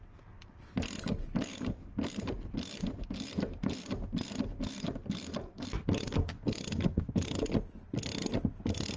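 Big ratchet wrench on a long extension clicking in quick runs of pawl clicks, starting about half a second in, as it backs out the Torx T50 seat-rail bolts.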